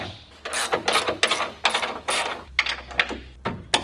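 Socket ratchet wrench clicking in repeated back-and-forth strokes as the bolts of an aluminium winch fairlead are loosened for its removal.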